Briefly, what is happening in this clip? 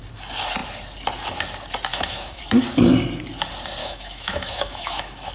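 A metal table knife stirring undissolved salt into hot water in a plastic jug.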